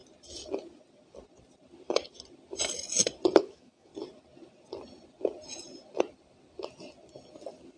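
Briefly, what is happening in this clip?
Dry white clay chunks being crunched and chewed.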